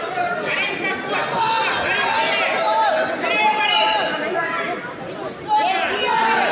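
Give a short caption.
Many overlapping voices from people around a wrestling mat, calling out and chattering throughout, in a large indoor hall.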